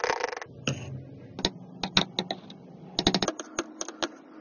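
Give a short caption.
Palette knife scraping and smearing thick paint around a palette well, in irregular wet strokes with short pauses.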